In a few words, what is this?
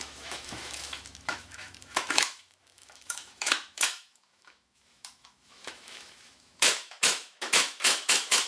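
airsoft rifle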